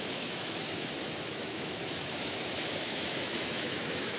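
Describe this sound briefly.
Mountain stream rushing over rocks and small cascades: a steady wash of running water.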